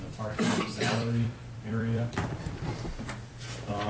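Two sharp coughs about half a second apart, about a second in, among indistinct talk in a meeting room, over a steady low hum.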